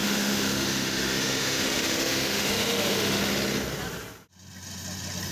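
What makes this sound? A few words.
tractor engine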